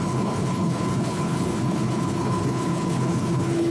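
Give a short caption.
Forced-air gas ribbon burner firing a forge at about 2 PSI: a loud, steady roar of flame and blown air, with a steady humming tone running through it that swells now and then.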